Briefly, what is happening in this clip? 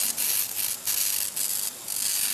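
Irregular bursts of hissing static from electrical interference picked up by the sound system from a running Lakhovsky multiple-wave oscillator.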